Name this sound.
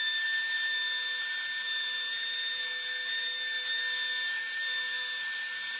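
rotary tool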